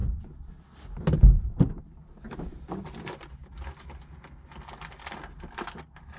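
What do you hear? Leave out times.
Close handling noises: rustling and clicking of packets and paper being picked up and turned over.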